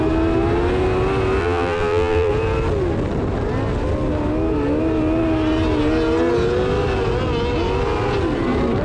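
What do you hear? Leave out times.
Engine of an open-wheel dirt-track race car heard from its own cockpit, revving up and dropping back repeatedly as it accelerates down the straights and lifts for the turns.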